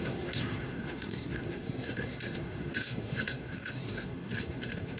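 Small plastic clicks and rattles of a selfie stick tripod with a clip-on light being handled and adjusted: a string of faint, irregular clicks.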